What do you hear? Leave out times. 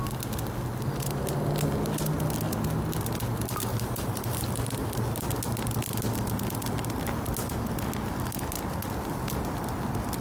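Small campfire of split kindling and twigs crackling, with many irregular sharp snaps throughout, in its early burning stage.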